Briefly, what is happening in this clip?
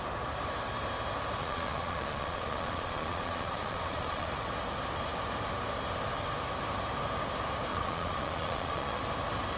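Fendt 936 tractor's six-cylinder diesel running under load while pulling a working Grimme SE 150-60 twin-row potato harvester: steady engine and machinery noise with a high steady whine, growing gradually louder.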